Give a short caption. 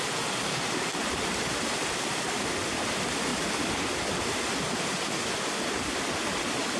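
A partly frozen waterfall, its water still falling through the ice and splashing below, makes a steady, even rushing.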